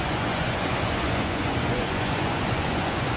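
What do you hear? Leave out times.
Stream water rushing over rocks, a steady loud rush.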